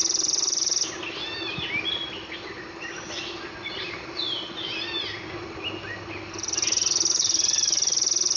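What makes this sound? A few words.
birds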